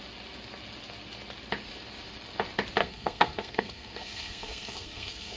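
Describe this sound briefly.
Fried rice being stir-fried with a wooden spatula in a nonstick frying pan: quick runs of clacks and scrapes from the spatula against the pan.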